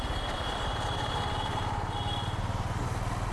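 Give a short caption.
Honda CB350's single-cylinder engine running steadily as the motorcycle rides through city traffic, with road and wind noise over it.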